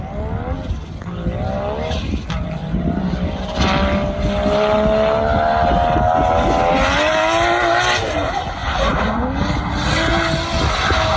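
Drift car's engine revving hard as it slides through the corners: the pitch climbs steadily for several seconds, drops sharply about seven and a half seconds in, then rises and falls in several shorter swells.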